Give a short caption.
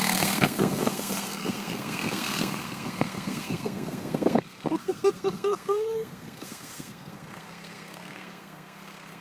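Off-road buggy's engine running loud as it pulls away, its steady hum fading as it drives off into the distance.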